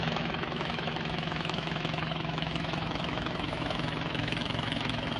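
A steady mechanical drone with a fast low throb under a constant hiss.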